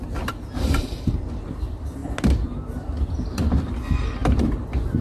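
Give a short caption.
Plastic threaded pipe fitting on an Evolution Aqua Evo 55 W UV clarifier being screwed back on by hand: a scatter of small irregular clicks and scrapes, over a low rumble.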